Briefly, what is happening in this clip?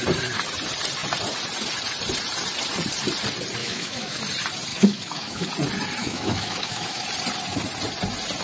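Water running from a hose and splashing steadily, with a few sharp knocks now and then.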